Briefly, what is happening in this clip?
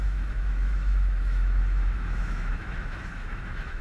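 Wind buffeting the microphone over the steady noise of a small inflatable motorboat under way through choppy water.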